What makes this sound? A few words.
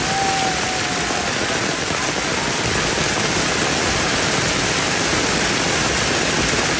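rain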